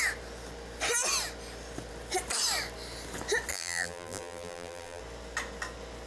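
A boy doing loud fake sneezes, about four in a row a little over a second apart. Each is a sharp, breathy burst with a falling whistly tail. Then they stop.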